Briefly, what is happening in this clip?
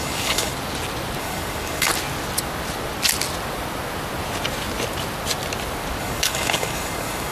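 A series of sharp cracks or snaps, about seven, at irregular intervals.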